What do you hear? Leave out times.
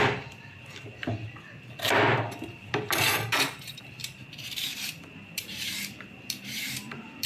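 Kitchen knife cutting celery and carrot on a cutting board.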